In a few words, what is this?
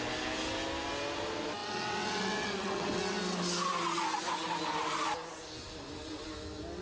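kart engine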